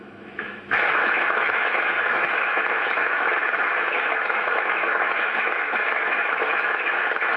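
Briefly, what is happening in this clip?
Audience applause, a dense, steady clatter of many hands.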